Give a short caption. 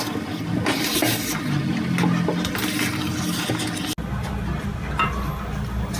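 Wooden spatula stirring thick rava kichadi in a metal electric-cooker pot, with irregular knocks and scrapes against the pot's side and rim.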